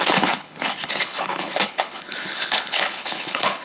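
Trading card packaging, paper, cardboard and foil, being torn open by hand: irregular crinkling and ripping with sharp crackles, loudest about a quarter second in and again near three seconds in.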